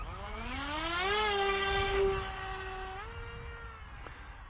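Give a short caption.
Electric motor and propeller of a small RC flying wing spinning up.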